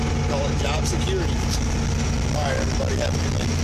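Heavy equipment's diesel engine running steadily, heard from inside the cab, with a few short voice sounds over it.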